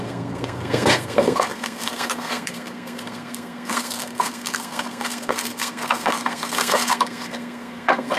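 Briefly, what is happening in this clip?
Unpacking an instrument kit by hand: irregular rustling of plastic bags, paper and cardboard, with small metal parts clicking and clinking as they are set down on a wooden workbench.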